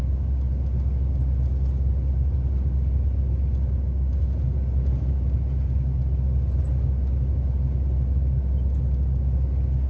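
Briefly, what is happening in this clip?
Steady low drone of a semi-truck's engine and tyre noise heard inside the cab while cruising on the highway.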